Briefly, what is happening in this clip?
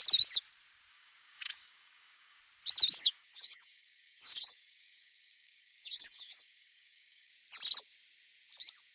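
White wagtail calling: a rapid twittering run early on.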